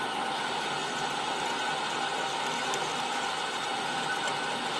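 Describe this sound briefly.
Old Buffalo drill press running steadily as its bit drills a hole into a 304 stainless steel hinge knuckle.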